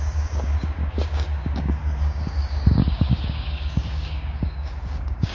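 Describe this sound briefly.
Exhibition-hall background noise: a steady low hum with scattered footsteps and knocks.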